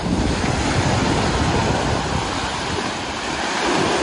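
Small sea waves breaking and washing up on a sandy beach: a steady rush of surf.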